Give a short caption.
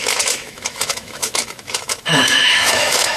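Plastic 3x3 Rubik's cube being turned quickly by hand, its layers clacking in rapid runs of clicks as it is scrambled for the next solve.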